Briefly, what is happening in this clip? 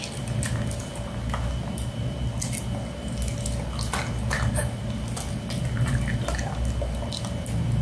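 A Maltese dog chewing soft cheese-topped rice cakes taken from a fork: faint, irregular wet clicks and smacks.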